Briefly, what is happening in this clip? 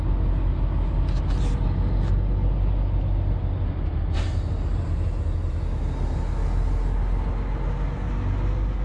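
Volvo FH12 truck's diesel engine and road noise while driving: a steady, deep rumble with a few short sharp clicks or hisses.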